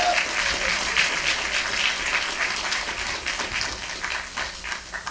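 Audience applauding in a hall, with a voice calling out briefly at the start; the clapping dies away near the end.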